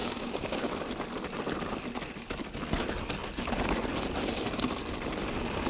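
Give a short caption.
Scott Ransom 900 mountain bike riding down a dirt singletrack: steady rumble of wind on the microphone and tyres on the trail, with frequent knocks and rattles from the bike.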